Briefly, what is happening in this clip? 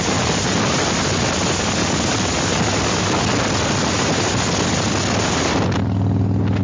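Motorcycle engine running steadily under way, under heavy wind rushing over the microphone.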